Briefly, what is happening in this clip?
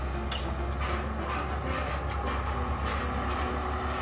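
Excavator's diesel engine running with a steady deep rumble.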